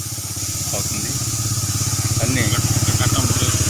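A motorcycle engine running close by with an even, rapid pulse, growing louder in the second half.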